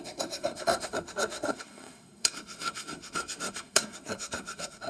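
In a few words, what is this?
hand scraper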